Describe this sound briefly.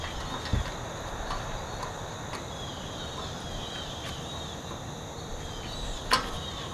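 Steady chirping of insects, with a few sharp metallic clicks and taps from the puller being worked on the fan blade hub.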